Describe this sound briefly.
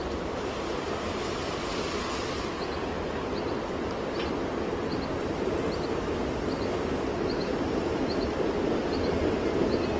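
Steady hiss of heavy rain, with the rumble of an SBB Re 10/10 locomotive pair (an Re 4/4 II coupled with an Re 6/6) hauling a freight train uphill, growing louder as it approaches.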